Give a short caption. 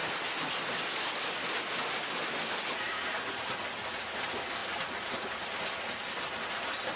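Storm of wind-driven hail and heavy rain pelting down, a dense, steady rush of noise.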